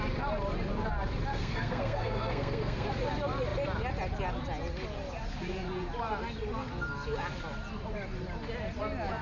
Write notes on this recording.
Traffic Sound, Birdsong, Morning elderly and greengrocer